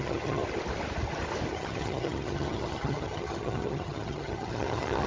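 Wind buffeting the microphone over choppy sea water: a steady rushing noise with a rumbling low end, a little louder near the end.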